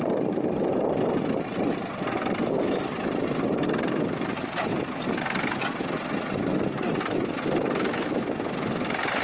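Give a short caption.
Ford 6610 tractor's four-cylinder diesel engine running steadily through a loud exhaust, its note rising and falling slightly.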